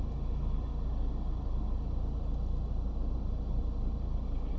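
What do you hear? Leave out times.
Steady low rumble of a moving car, engine and road noise, with no impact or sudden event.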